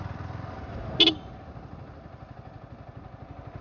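Yamaha R15 single-cylinder four-stroke engine running at low riding speed, a steady low throb, with a short horn beep a little over a second in.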